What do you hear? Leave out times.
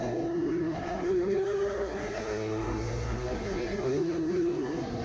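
Late Model stock car's V8 engine heard from inside the cockpit at racing speed.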